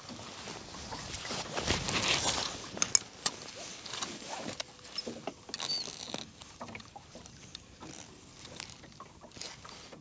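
Choppy water slapping and lapping against the hull of a small boat, swelling louder for a moment about one and a half seconds in, with a scatter of small knocks and clicks.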